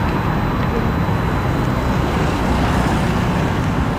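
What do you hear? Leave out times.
Steady road traffic noise, with indistinct chatter of people underneath.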